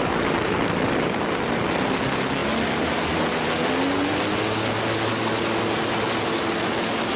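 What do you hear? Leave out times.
The model's twin DLE-55 RA single-cylinder two-stroke petrol engines, heard from a camera taped to the airframe.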